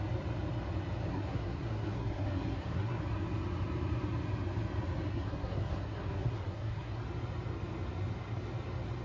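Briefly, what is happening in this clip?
A steady low motor hum with kimchi and tuna cooking in a nonstick frying pan, stirred now and then with a wooden spatula, with a faint tick or two from the spatula on the pan.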